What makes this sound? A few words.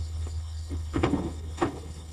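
crickets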